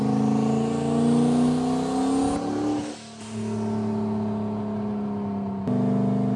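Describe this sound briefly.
Turbocharged F-body Camaro's engine making two wide-open-throttle pulls on a chassis dyno.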